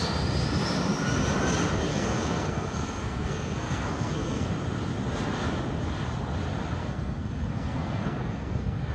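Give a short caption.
Airbus A320-family jetliner's engines spooling up to takeoff thrust for the takeoff roll.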